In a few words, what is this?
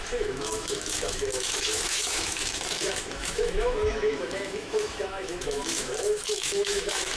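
card wrapper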